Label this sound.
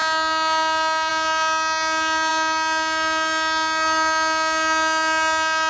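train horn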